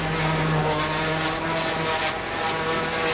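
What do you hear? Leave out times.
New Holland TN70DA tractor's diesel engine running steadily under load, driving a Sip Vihar 40 one-row corn chopper, with a steady hiss of chopped corn blowing from the spout into the trailer.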